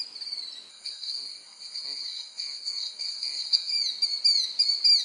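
Killdeer calling: a series of shrill notes, each falling in pitch, coming faster and louder over the second half, over a steady high-pitched hum.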